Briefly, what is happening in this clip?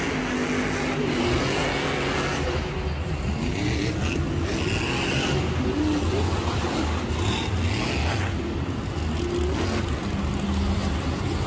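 Monster truck engines, supercharged V8s, running and revving loudly and continuously.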